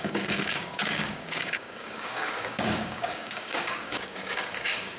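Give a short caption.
Scattered light clicks, taps and rattles of hands setting up an electrolysis rust-removal bath: a cleaver and a rebar rod in a plastic bottle of salt water, wires, and a metal power-supply box handled on the bench.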